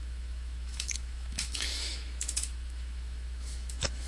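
A few computer keyboard keystrokes, scattered short clicks between about one and two and a half seconds in, then a sharper mouse click at the very end. A low steady hum runs underneath.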